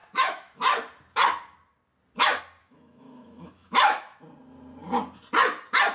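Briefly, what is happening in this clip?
Beagle puppy barking repeatedly at a toy car, short high barks in quick runs of three to six.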